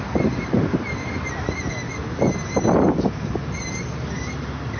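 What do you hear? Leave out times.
Steady city street traffic noise with wind buffeting the microphone in irregular low bumps.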